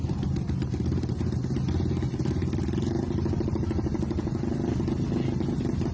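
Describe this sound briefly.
Three modified drag-racing motorcycles with open racing exhausts revved together, a loud, sustained engine din.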